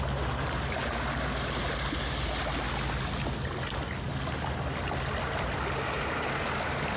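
Small sea waves lapping onto a pebble beach and washing around rocks, with a steady wash of water that swells again near the end as another wave comes in.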